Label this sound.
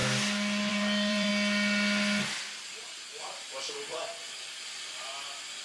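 guitar amplifier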